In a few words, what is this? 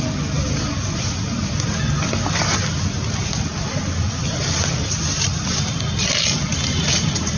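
ambient noise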